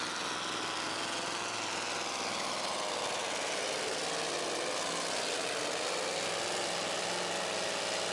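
Scania V8 truck-pulling truck engine running flat out under heavy load as it drags the weight sled, its pitch wavering slightly. The engine sound drops away just before the end.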